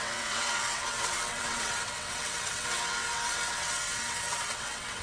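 Electric wood chipper running steadily with a motor whine, chipping woody garden stalks and branches fed into it.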